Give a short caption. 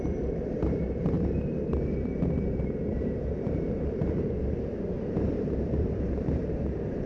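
Motor scooter engines running in a group ride, a loud steady drone heard from a scooter-mounted camera.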